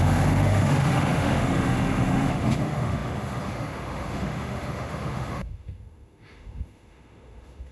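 A motor vehicle's engine running close by, loudest at first and fading over about five seconds, then cut off abruptly; after that only faint background with a few light knocks.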